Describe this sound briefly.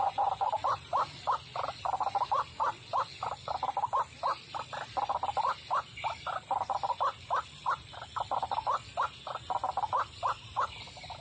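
White-breasted waterhen (ruak-ruak) calling.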